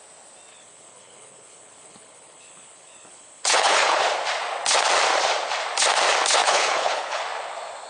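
Four single gunshots in the second half, spaced about a second apart with the last two closer together, each trailing a long echo that dies away.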